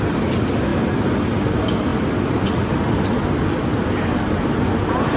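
Steady low rumble of a train standing at a station platform, heard from the platform, with a few faint clicks.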